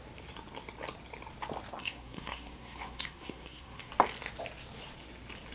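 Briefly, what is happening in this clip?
Close-miked chewing of a bite of phyllo-wrapped chicken samosa: irregular short wet mouth clicks and smacks.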